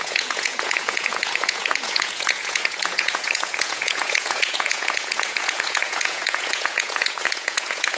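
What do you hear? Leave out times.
Audience applauding, a steady stream of hand claps.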